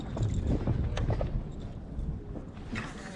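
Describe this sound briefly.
Low rumble of a fishing boat under way, with wind on the microphone and a few scattered knocks and taps from the rod and bow rail being handled.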